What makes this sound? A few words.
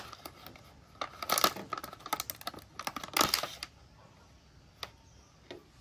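plastic container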